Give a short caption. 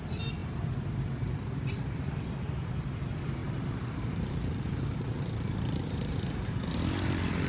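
Busy street traffic, with motorcycles and cars driving past and their engines running.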